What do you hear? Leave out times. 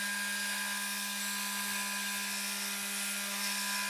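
Electric pad sander running on a wooden window sash, sanding down epoxy filler: a steady motor hum with a rubbing sound as the pad works the wood.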